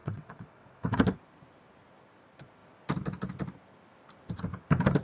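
Computer keyboard being typed on in a few short bursts of keystrokes, with pauses between the bursts.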